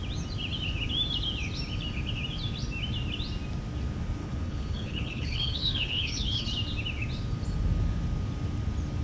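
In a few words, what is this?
bird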